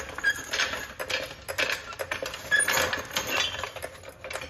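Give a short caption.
Steel floor jack being rolled across a concrete floor: irregular metallic rattling and clinking from its wheels and frame.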